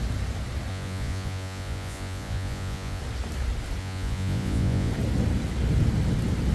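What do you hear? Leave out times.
Steady rain falling.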